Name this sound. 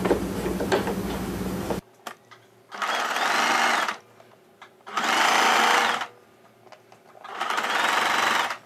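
sewing machine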